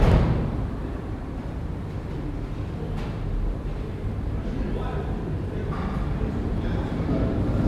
Quiet passage way ambience
early evening in a Prague passage way.